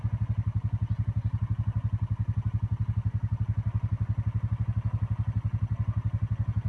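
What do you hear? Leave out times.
A steady low drone with an even pulse, like an engine running. Over it come two short clusters of quick rising shepherd's whistle notes, commands to a working sheepdog.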